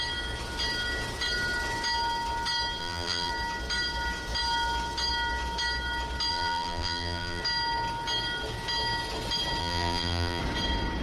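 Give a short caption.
Slow freight train passing behind an ALCO S6 switcher: a railroad bell rings steadily in quick, even strokes over the low rumble of the locomotive and the rolling freight cars.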